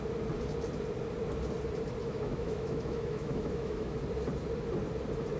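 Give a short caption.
Steady running noise heard from inside a Pendolino tilting train at speed: a low rumble of wheels on the track under a constant mid-pitched hum.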